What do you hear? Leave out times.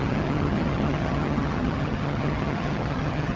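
Steady rumble of jet airliner engines across the airport, mixed with wind on the microphone.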